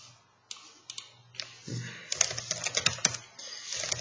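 Typing on a computer keyboard: a few separate keystrokes at first, then a quick run of keystrokes from about halfway through as a command is typed into a terminal.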